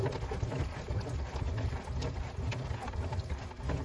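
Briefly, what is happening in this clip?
Electric drum-type drain-cleaning machine running, spinning a 5/16-inch snake cable as it is fed down a kitchen sink drain line to break up a clog, with a low rumble. Water pours out of the drain pipe into a bucket.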